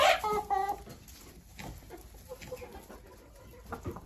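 Backyard hens squawking and clucking: a loud burst of short calls in the first second, then quieter.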